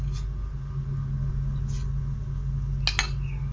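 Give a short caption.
A steel spoon clinks against ceramic bowls a few times as thick yogurt is scooped out.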